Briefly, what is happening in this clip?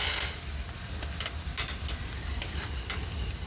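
Bicycle being ridden on a paved road.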